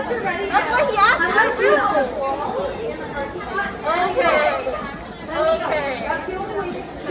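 Several women's voices talking over one another in an argument, with no other distinct sound.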